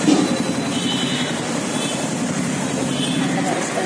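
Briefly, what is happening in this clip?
Street traffic: motorbikes and scooters running past in a steady noise.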